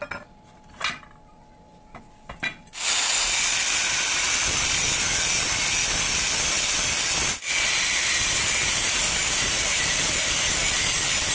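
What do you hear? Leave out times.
Angle grinder with a cut-off disc cutting into steel.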